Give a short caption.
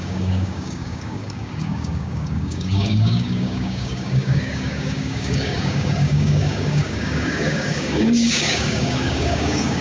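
Car engine noise from nearby street traffic.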